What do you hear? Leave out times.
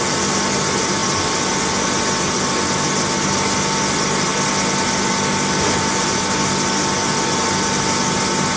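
CNC lathe running while it machines a metal screw-compressor rotor.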